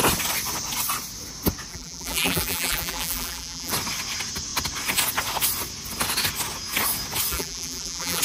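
Pages of a photo book being turned by hand: soft, faint paper rustles and page flips, with a few sharp clicks.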